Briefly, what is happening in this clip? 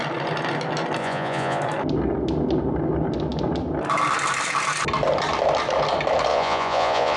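Glass marbles rolling down the wavy grooves of a wooden HABA marble slope: a continuous rolling rumble with many small clicks of marbles knocking together.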